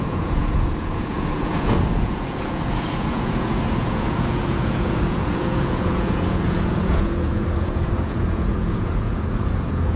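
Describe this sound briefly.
A motor running steadily with a low rumble and hum.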